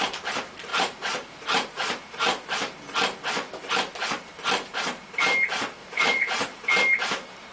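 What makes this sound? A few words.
CPR device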